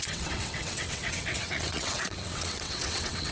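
Panting breath with scattered sharp crackles, like twigs and leaves underfoot, over a steady high insect drone.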